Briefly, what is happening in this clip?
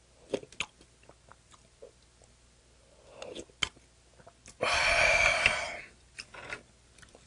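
A person eating hot yellow stingray soup: breathy slurps of broth from a spoon, wet chewing and lip-smacking clicks.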